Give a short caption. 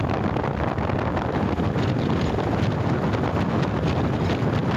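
Wind rushing over the microphone of a moving motorcycle, with the engine and road noise beneath it, steady and even.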